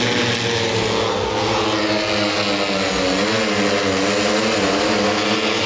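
A multirotor agricultural spraying drone's propellers running in flight: a steady, many-toned hum whose pitch wavers slightly up and down as the motors adjust their speed.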